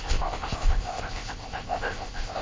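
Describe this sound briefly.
A dog panting fast and steadily right at the microphone, from a camera worn by the dog itself.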